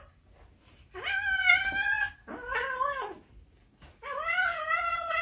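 Kitten meowing four times while it wrestles its own tail, a short cry, then two drawn-out cries with a shorter one between them.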